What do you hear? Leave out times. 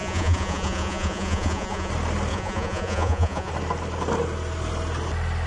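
Powertrac 445 DS tractor's diesel engine running steadily under load, driving a rotavator whose blades churn through the soil. The tone shifts abruptly a few times.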